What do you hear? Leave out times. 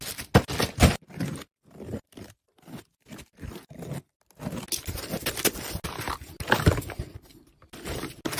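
A run of short handling sounds cut together: cardboard boxes knocking and sliding, plastic packaging crinkling and rubbing, and scraping, with many sharp knocks throughout.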